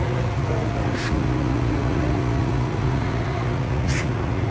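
Steady low background hum, with two brief soft swishes, one about a second in and one about four seconds in.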